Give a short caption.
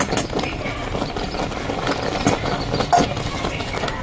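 Steel ladle mashing soft-boiled masoor dal in a steel wok.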